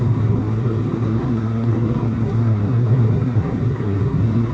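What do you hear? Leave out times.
Yamaha Ténéré 700's parallel-twin engine running steadily as the motorcycle rides along, with no revving.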